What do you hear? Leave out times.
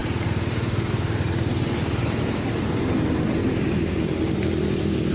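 Engines of motor vehicles passing on a nearby road, each swelling and fading as it goes by.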